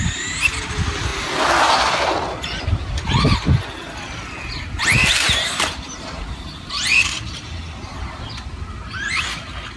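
Traxxas Rustler VXL RC truck's brushless electric motor whining up in pitch again and again under short bursts of throttle as it is driven hard on the street. The rising whines come several times over, at varying distance.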